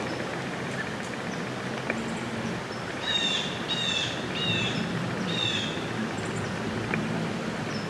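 A bird calling four times in quick succession, each call a short downward-sliding note, over faint steady outdoor background noise.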